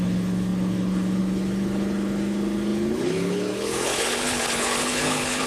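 Pontiac GTO's V8 heard from inside the cabin, running with a steady drone, then revving up about two and a half seconds in and holding a higher pitch. A hiss rises in with it as the car picks up.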